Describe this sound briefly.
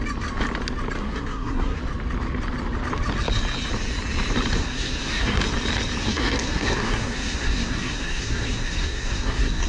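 Mountain bike riding over rocky jeep-trail ground: tyres and frame rattling over rock, with a steady low rumble of wind on the microphone.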